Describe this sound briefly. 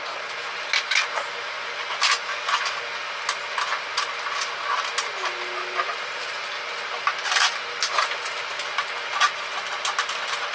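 Scattered metallic clinks and knocks of hand tools and parts while a lawnmower engine is bolted back onto its deck, over a steady low hum.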